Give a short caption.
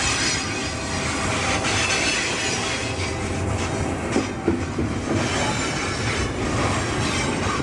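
Double-stack intermodal freight train's container well cars rolling steadily past, the wheels rumbling and clattering on the rails, with high wheel squeal wavering on and off above it.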